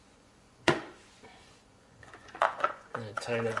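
A single sharp plastic knock about a second in, then a run of small plastic clicks and rattles as the white filter housings and connectors of a reverse osmosis water filter unit are handled and fitted. A man's voice comes in near the end.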